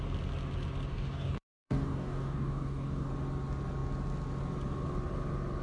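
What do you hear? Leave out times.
Helicopter engine and rotor drone heard from inside the cabin, loud and steady with a low hum, broken by two brief cuts.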